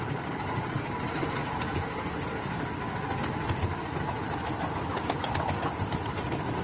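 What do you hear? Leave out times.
Miniature-railway steam train running along the track, heard from the carriage behind the engine: a steady mechanical running noise with the wheels clicking and clattering on the rails.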